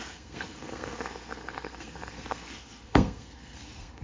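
Soft shuffling with a run of faint clicks, then one sharp knock a little after three seconds in.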